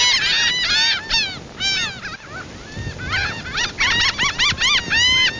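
Laughing gulls calling: quick runs of short arched notes, several a second, with a lull from about one and a half to three seconds in.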